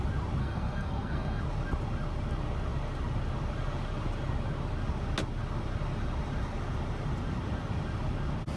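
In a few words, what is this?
police siren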